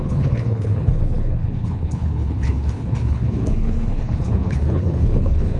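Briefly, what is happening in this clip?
Cars driving past one after another, their exhausts giving a loud, low rumble.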